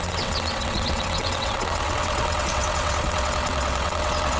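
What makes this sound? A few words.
tractor engine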